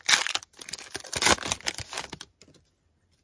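The wrapper of a trading-card pack being torn open and crinkled as the cards are pulled out: a run of crackling rips that stops about two and a half seconds in.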